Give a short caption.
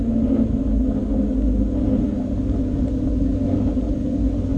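Bicycle ride recorded on a camera mounted on the bike.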